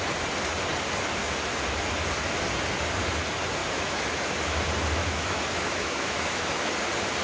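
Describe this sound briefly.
A steady rushing hiss that spreads evenly from low to high pitches.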